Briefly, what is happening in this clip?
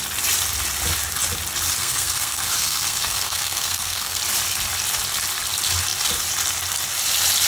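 Chicken thigh pieces sizzling in hot oil in a nonstick frying pan while being stirred with a plastic spoon.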